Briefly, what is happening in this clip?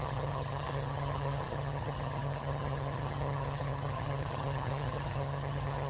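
Case Comfort King tractor engine idling steadily close by, a constant deep hum.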